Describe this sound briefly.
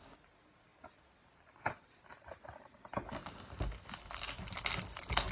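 Plastic shrink-wrap on a Blu-ray case crinkling and tearing as fingers pick at it to get it open, with scattered small clicks.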